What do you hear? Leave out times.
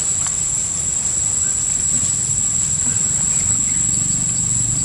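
Steady high-pitched drone of forest insects.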